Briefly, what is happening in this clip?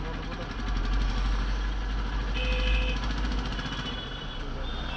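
Road and engine noise of a moving car, heard from inside the cabin through a dashcam: a loud, steady low rumble.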